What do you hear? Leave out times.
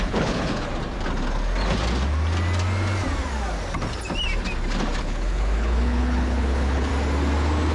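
Autocar automated side-loader garbage truck working its route: the diesel engine revs up and falls back again and again as the hydraulic arm grabs, lifts and tips carts, with rising and falling hydraulic whine over it and air-brake hisses between stops.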